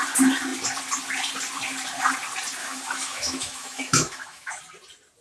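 Toilet cistern refilling after a flush: water running and trickling, with a steady low hum, fading away. A sharp knock comes about four seconds in.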